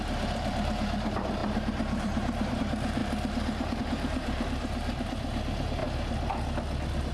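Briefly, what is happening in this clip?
Small narrow-gauge diesel locomotive's engine running steadily.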